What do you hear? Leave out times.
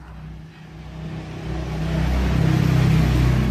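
A motor vehicle passing by.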